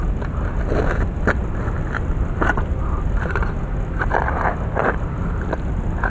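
Small metal digging shovel stabbing and scraping into grassy sod and soil: a dozen or so irregular short crunches and scrapes as the blade cuts through roots and dirt.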